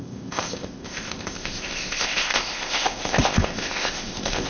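Paper seed packets being unfolded by hand: soft crinkling and rustling of rain-softened paper, with a few small clicks, the sharpest about three and a half seconds in.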